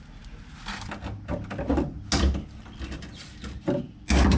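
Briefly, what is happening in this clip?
Hand tools clicking, clinking and knocking against metal while the rear brake line is worked loose, with a short metallic ring on many of the strikes.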